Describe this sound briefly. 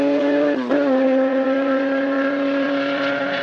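Race car engines at full throttle on a hillclimb course. The pitch climbs and drops sharply again and again as the cars shift quickly through the gears.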